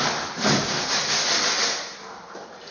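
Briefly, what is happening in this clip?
A paintbrush scrubbing diluted PVA onto rough, dusty bare plaster on a ceiling.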